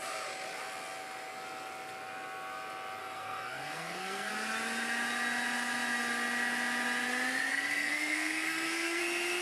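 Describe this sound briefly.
3D-printed electric supercharger spinning up on its electric motor.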